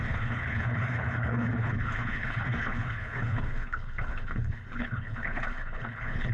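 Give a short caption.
Steady rush and splash of wind-driven chop along the hull of a surfski running downwind in strong wind, with wind buffeting the deck-mounted camera's microphone as a low rumble.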